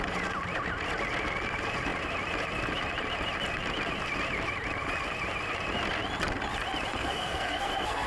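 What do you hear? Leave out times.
Traxxas Stampede RC monster truck heard from a camera mounted on it.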